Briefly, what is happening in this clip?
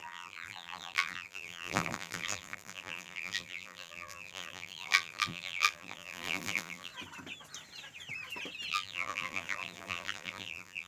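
A flock of two-month-old colour bird chickens (young crossbred pullets) clucking and peeping, many short calls overlapping without a break.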